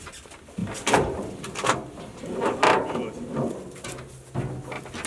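ARPAL gasoline-powered trailer-mounted wood chipper chewing through a thick log fed into its hopper: irregular cracking and knocking from the cutting over a low engine hum, loudest about a second and a half and two and a half seconds in.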